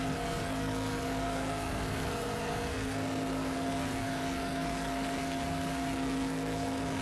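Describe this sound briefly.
NASCAR-style stock car's V8 engine running at speed, heard from inside the cockpit as a loud, steady drone of constant pitch over a dense hiss.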